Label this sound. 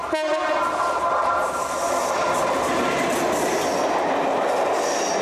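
train horn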